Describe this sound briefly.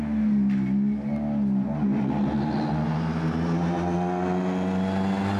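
Rally car engines running steadily at low revs as the cars drive slowly past, one pulling away and a Ford Fiesta rally car coming up.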